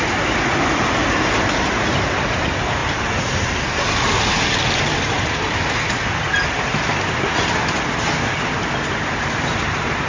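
Small amusement-park train rolling along narrow-gauge track: the steady rumble of the open cars' wheels on the rails, with a sharp click about seven and a half seconds in.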